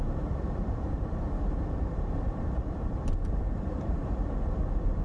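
Steady low rumble of road and engine noise inside a moving car's cabin, with two brief clicks about three seconds in.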